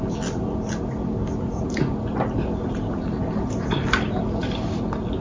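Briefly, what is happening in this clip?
A person chewing food and smacking their lips, scattered short wet clicks of mouth noise over a steady low hum.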